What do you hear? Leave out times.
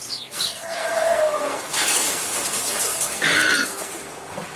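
Farm animal calls: a few short cries scattered over a steady noisy background.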